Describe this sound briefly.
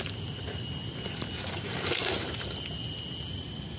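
Steady high-pitched insect drone from tropical undergrowth, with a few faint ticks.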